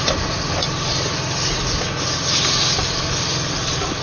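Slices of meat sizzling in a frying pan over a camp stove burner, the sizzle swelling a little in the middle. A few sharp clicks of a spatula against the pan, the loudest near the end.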